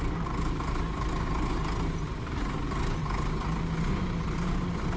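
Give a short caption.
Four-wheel-drive farm tractors' diesel engines running under load as they drag soil and climb a dirt bank, a steady low engine note.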